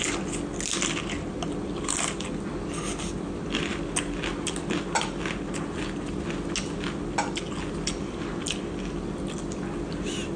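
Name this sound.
chewing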